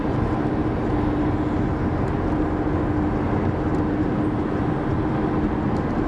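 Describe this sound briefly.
Steady rumble of engine and road noise inside a car's cabin, with a constant low hum running through it.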